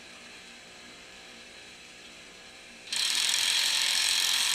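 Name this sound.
impact wrench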